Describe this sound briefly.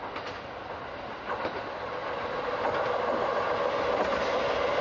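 KiHa 185 series diesel railcars passing at speed, their wheels clicking over the rail joints.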